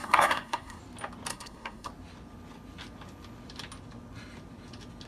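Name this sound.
hand tools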